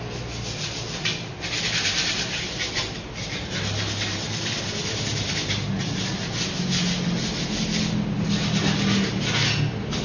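Abrasive sanding on a scooter's metal chassis: repeated scraping strokes at an irregular pace, stripping the frame ahead of powder coating.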